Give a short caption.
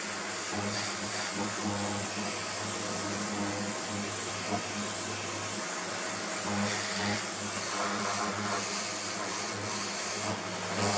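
Karcher pressure washer running steadily, its motor and pump humming under the hiss of the high-pressure water jet spraying a plastic sun lounger, the level swelling a little as the jet moves.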